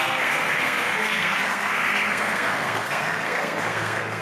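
A group of people applauding, steady clapping throughout.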